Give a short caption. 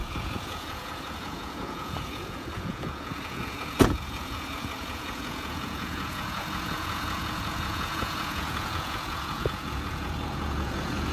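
Ford 6.4-litre Power Stroke V8 turbo-diesel idling steadily and smoothly.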